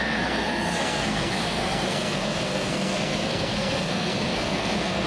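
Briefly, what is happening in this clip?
Several go-kart engines running together in an indoor track hall: a loud, steady drone whose pitch rises and falls as the karts speed up and slow down.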